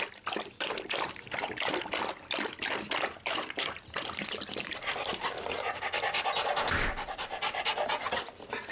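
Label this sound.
dog drinking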